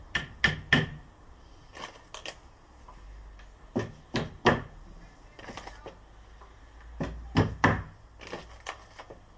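Cloth-covered rubber hammer knocking the pegs and panels of a flat-pack wooden beehive into place: a series of knocks, mostly in quick groups of two or three.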